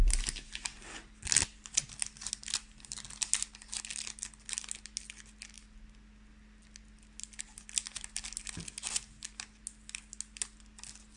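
Foil trading-card booster pack, a Dragon Ball Super Card Game pack, being torn and crinkled open by hand in fits and starts: crackling and tearing near the start and again near the end, with a quieter stretch in between. The pack is hard to open.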